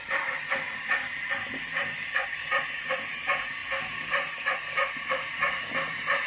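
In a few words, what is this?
steam locomotive sound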